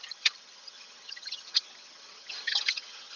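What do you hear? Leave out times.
Water sloshing and dripping in a plastic gold pan as it is swirled and dipped in a tub, washing the light sand off the top to leave the heavy concentrate. The sloshing comes in irregular bursts.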